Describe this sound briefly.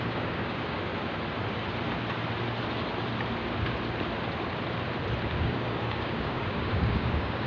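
Steady rain falling on a street and rooftops, an even dense hiss.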